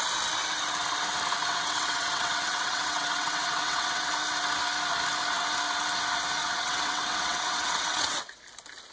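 Ryobi One+ 18-volt battery-powered 10-inch electric chainsaw running steadily while its chain cuts through a dead cherry limb. It stops abruptly about eight seconds in.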